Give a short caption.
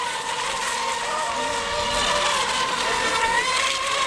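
Several electric RC racing boats running flat out, their motors giving a steady, overlapping high-pitched whine whose pitch wavers as the boats race.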